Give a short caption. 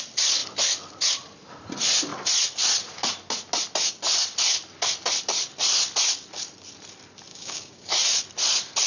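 Hand brush scrubbing fresh mortar joints on a brick wall to roughen their surface.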